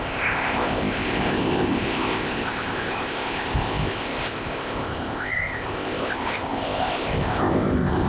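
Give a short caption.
Sea surf: waves breaking and foamy water washing up the sand, with wind buffeting the microphone.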